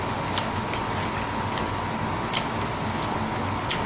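A man chewing a mouthful of takeout noodles, with a few short, light clicks over a steady background hiss and a faint hum.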